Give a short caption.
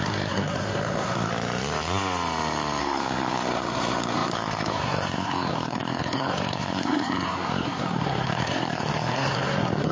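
Homelite C-5 two-stroke chainsaw at full throttle cutting through a thick log, its pitch dipping and recovering again and again under load.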